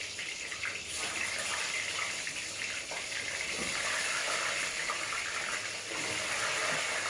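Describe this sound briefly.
Peeled boiled eggs frying in hot oil in a karahi, a loud steady sizzle.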